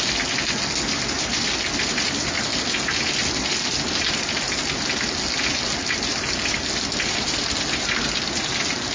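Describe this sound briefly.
Heavy thunderstorm rain pouring steadily.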